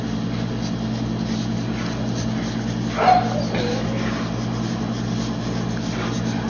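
Pencil scratching on paper as a line of a table is written out by hand, faint over a steady low hum. A short pitched sound rises out of it about three seconds in.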